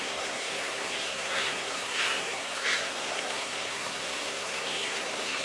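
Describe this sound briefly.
Steady rush of a flowing stream.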